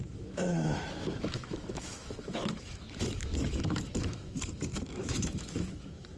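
A short falling vocal grunt about half a second in, then a quick irregular run of sharp clicks and knocks: a freshly landed largemouth bass thrashing while it is held, with the treble-hook lure and the boat knocking about.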